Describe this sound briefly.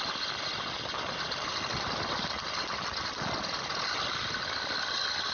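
Road traffic at an intersection: engines idling and vehicles passing.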